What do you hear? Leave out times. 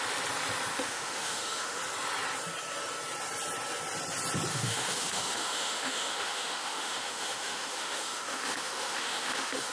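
Shark DuoClean vacuum running steadily through its crevice tool.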